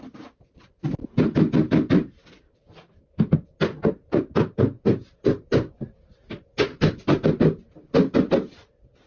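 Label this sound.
knocking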